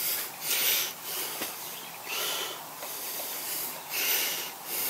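A person breathing close to the microphone: about four faint, soft breaths, evenly spaced every second and a half to two seconds.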